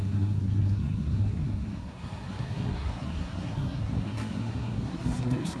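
A motor vehicle's engine running nearby, a low steady hum that fades away about two seconds in. A few faint clicks follow near the end.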